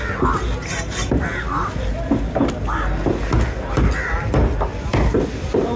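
Knife chopping through fish on a cutting board: a string of sharp, irregular chops, several in quick succession in the second half.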